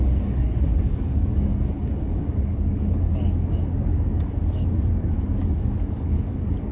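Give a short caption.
Car driving along a town street: a steady low rumble of engine and tyre noise.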